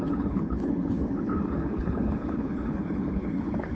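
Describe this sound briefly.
Steady road noise of a bicycle being ridden along a paved street: tyre rumble and wind on the microphone, with small clicks and rattles.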